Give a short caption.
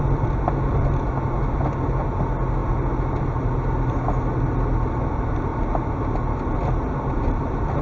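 Car engine running steadily at low speed, with rumbling road noise from the tyres and body on a rough dirt and gravel track, heard from inside the cabin.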